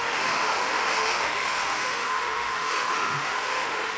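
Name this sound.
massage gun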